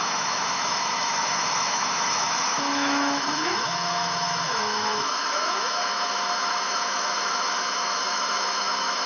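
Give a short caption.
Emco F1 CNC milling machine running a spot-drilling program in a cast iron backplate: a steady high-pitched spindle whine and hum.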